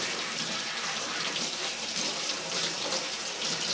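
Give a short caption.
Water from a kitchen sink's pull-out sprayer running steadily, spattering over hair and into a metal sink as shampoo lather is rinsed out.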